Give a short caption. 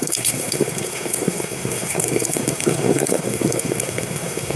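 Wood campfire crackling with scattered sharp pops.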